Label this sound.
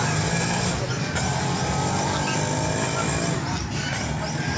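engine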